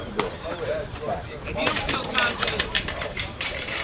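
Indistinct voices of softball players and onlookers talking and calling out, with a couple of short sharp clicks.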